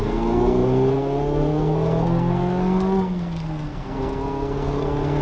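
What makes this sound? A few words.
car engine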